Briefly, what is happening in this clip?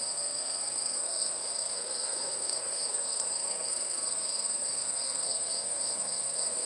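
Steady late-summer chorus of insects such as crickets: a high continuous buzz over a lower, fast-pulsing trill, unbroken throughout.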